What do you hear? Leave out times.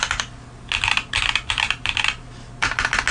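Typing on a DZ60 60% keyboard in an acrylic Tofu case with a polycarbonate plate, H1 switches lubed with 205g0 and sprung at 68g, and GMK ABS keycaps: quick runs of keystrokes broken by short pauses.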